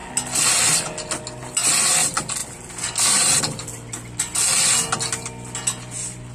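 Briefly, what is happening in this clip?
Hand-pulled chain hoist.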